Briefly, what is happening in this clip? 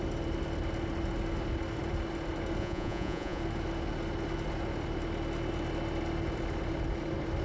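Bobcat skid steer's diesel engine running steadily with a thin high whine.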